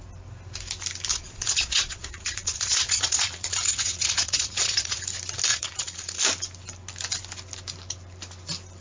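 Foil wrapper of a 2020-21 Upper Deck Series 1 hockey card pack crinkling and tearing as it is opened by hand: a run of crackles with a few sharper snaps, easing off near the end.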